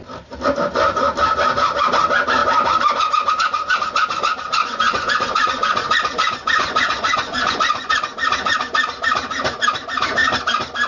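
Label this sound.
hacksaw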